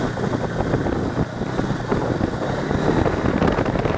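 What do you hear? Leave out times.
Snowmobile running along a snow trail, its engine drone mixed with wind buffeting the microphone.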